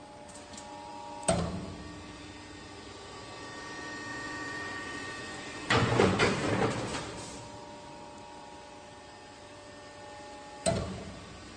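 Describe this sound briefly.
Ceiling main-tee T-bar roll forming line running with a steady hum.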